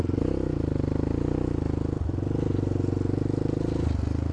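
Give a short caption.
Yamaha Raptor 700 ATV's single-cylinder four-stroke engine running under way on a dirt trail.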